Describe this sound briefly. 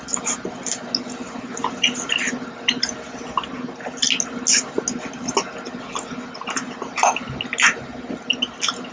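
Close-miked chewing: irregular wet mouth clicks and smacks, a few much sharper than the rest.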